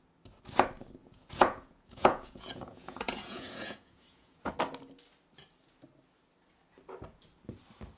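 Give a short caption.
A kitchen knife slicing the skin off and cutting a swede on a wooden chopping board: irregular scrapes and cuts, with sharp knocks of the blade on the board.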